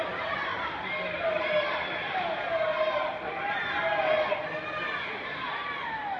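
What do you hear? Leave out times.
Spectators at a swimming race shouting and cheering, many overlapping voices calling out at once.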